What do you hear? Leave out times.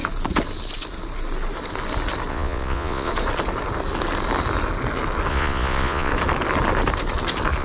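A wheel rolling fast over a packed-dirt forest trail: a steady rumble and crunch, with many sharp knocks and clicks scattered throughout as it runs over roots, stones and twigs.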